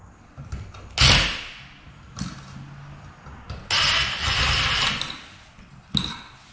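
Tools knocking and scraping at an electrical outlet box in the wall: a few sharp knocks and a scraping stretch of about a second and a half, as the box is opened up to make a hole for a wire.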